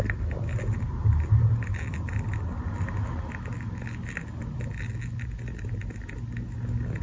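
Wooden-wick candle burning with a faint, irregular crackle of small ticks, over a low steady hum.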